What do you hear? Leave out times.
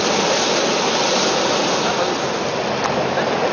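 Turbulent whitewater rushing and churning against a concrete wall, a loud steady rush.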